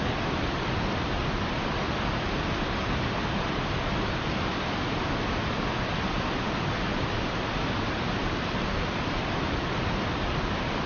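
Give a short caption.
Waterfall water rushing and splashing onto rock, a steady noise.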